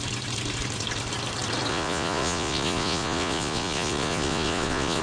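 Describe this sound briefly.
Water trickling steadily in a garden fish pond, over a low steady hum.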